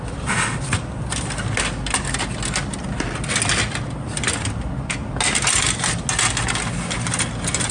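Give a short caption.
Handling noise from a plastic model kit and its cardboard box: scattered clicks, taps, rustles and scrapes of plastic sprues being moved.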